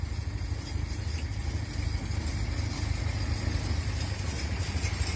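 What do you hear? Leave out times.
Farm tractor's diesel engine running steadily as it hauls a trolley loaded with sugarcane.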